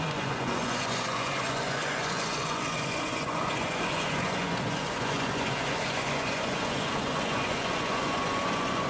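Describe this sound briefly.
A car's engine heard on board during a fast lap of a road-racing circuit, its pitch rising and falling with throttle and gear changes.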